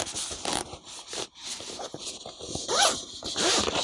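Zipper on a padded fabric camera insert bag being unzipped around the lid in several short, rasping pulls, the loudest stretch near the end.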